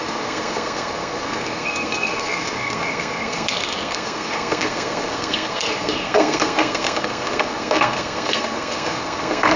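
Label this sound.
bird, paper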